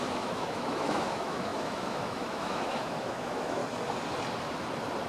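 Sea waves washing steadily, an even hiss with no distinct bird calls.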